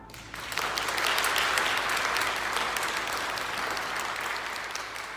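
The final chord of a flute, cello and piano trio rings away. About half a second in, the audience breaks into applause, which slowly dies down near the end.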